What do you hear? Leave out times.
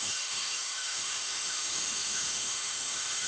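Evolution R185 CCSL 185 mm TCT circular saw cutting through 6 mm aluminium checker plate: a steady, high, hissing cut, heard at low volume.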